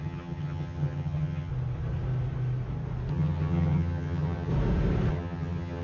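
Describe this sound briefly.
The Kingfisher 3025 Destination's 400-horsepower outboard engines running with the boat underway, heard as a steady low drone over wash and wind noise.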